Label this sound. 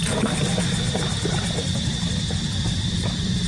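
insects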